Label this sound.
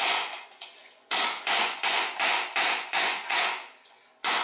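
hammer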